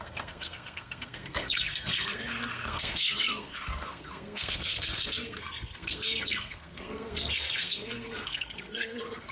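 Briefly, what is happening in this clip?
A flock of budgerigars chirping and chattering in irregular loud bursts, with wing flutters as birds take off.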